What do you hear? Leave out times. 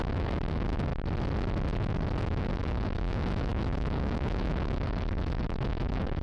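Motorcycle riding at speed, heard from on the bike: a loud, steady rush of engine and wind noise that does not let up.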